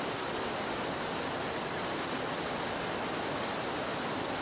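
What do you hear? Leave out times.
Small waterfall on a steep boulder creek, white water pouring over rock close to the microphone: a loud, steady rushing that doesn't change.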